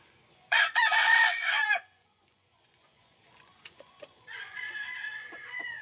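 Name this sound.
rooster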